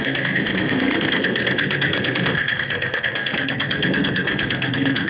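Battery-powered Angry Birds drumming toy running: a motor whirring steadily under a fast, even rattle of sticks beating the little drum.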